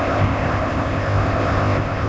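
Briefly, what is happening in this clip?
Truck engine running to power the National N80 hydraulic crane as the boom is lowered and folded down.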